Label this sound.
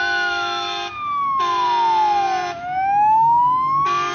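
fire engine siren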